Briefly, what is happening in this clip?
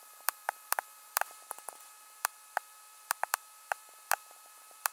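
Irregular sharp clicks of a computer mouse and keyboard, some singly and some in quick runs, over a faint steady hiss.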